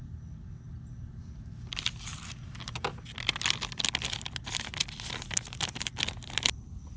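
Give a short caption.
Steady low rumble of wind buffeting the microphone outdoors.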